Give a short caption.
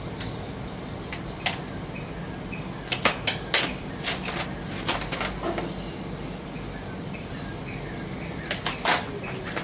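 Coconut-shell charcoal fire under a wok being fanned and tended: scattered sharp cracks and flaps, some in quick clusters of three or four.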